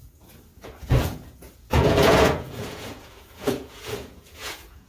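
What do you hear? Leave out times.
Horse feed containers being handled while a feed bucket is made up.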